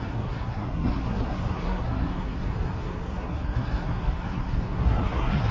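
Wind buffeting an outdoor microphone in rainy, blustery weather: a steady rushing noise heaviest in the low end, swelling a little about five seconds in.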